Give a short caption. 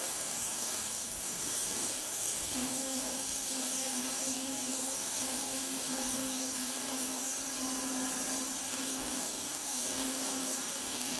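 Homemade wide-cut bandsaw mill, its electric motor driving the band blade through belts, sawing a very wide cut across elm cants laid side by side: a steady sawing hiss with a humming tone. It is loaded but not straining, with no squealing from slipping belts.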